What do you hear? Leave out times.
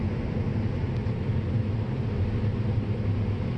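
Combine harvester running steadily while harvesting dry corn: a loud, even, low machine drone with the rushing of the corn head working through the stalks.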